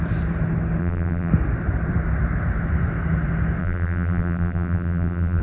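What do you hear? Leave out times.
Large car ferry under way, its engines a steady low hum with one constant tone, mixed with wind rumbling on the microphone.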